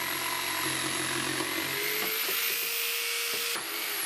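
Makita electric jigsaw cutting a curve through a thick wooden board, its motor whining steadily at a high pitch. Near the end the saw is switched off and the whine falls away as the motor spins down.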